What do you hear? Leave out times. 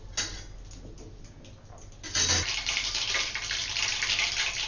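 Mustard seeds heating in hot oil in a stainless steel kadai.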